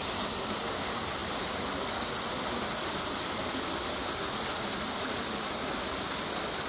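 Steady, even rushing hiss that holds at one level throughout, with no distinct events standing out.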